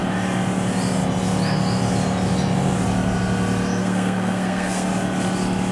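A duster wipes marker writing off a whiteboard in a few faint swishes, over a steady low hum.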